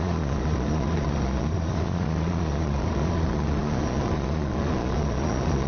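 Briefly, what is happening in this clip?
A Cessna 172's piston engine and propeller drone steadily, heard inside the cabin.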